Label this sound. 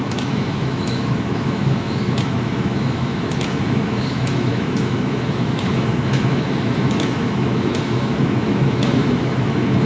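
computer mouse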